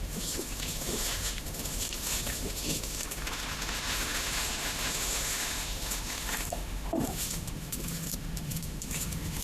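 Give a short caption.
Wet squelching and small clicks of hands kneading mashed raw fish with ground spices in a steel plate, with an occasional sharper click.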